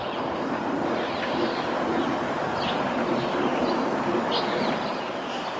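Steady outdoor background rumble, with several faint, short high bird chirps scattered through it.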